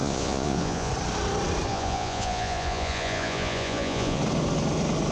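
Sodi RT8 rental kart's four-stroke engine heard from the driver's seat under race running. The engine note sags through a tight hairpin in the middle and picks up again near the end.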